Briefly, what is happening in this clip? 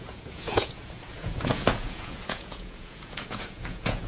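A cat pouncing and scrabbling on a fabric sofa cushion while batting at a toy, with irregular soft thumps and rustles of paws on cloth.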